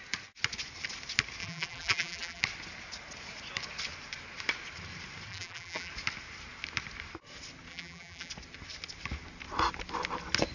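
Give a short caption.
Pickup basketball on an outdoor asphalt court: a scatter of quick taps and scuffs from sneakers and the bouncing ball.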